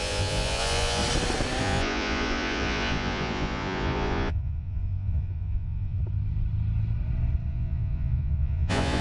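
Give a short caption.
Kawasaki Z900's inline-four engine accelerating hard, its revs climbing in several rising sweeps as it pulls through the gears, under heavy wind rush on the camera.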